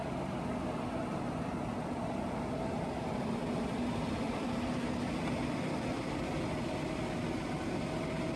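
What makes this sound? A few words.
tractor engine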